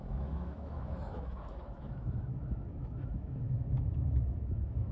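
Pickup truck engine and road noise heard from inside the cab as the truck pulls away and drives, a low steady sound that grows gradually louder.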